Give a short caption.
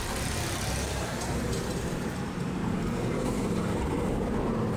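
Street traffic with cars passing close by.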